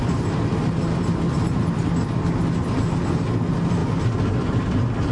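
V36 diesel locomotive under way at low speed: its diesel engine drones steadily, with the running noise of the wheels on the track.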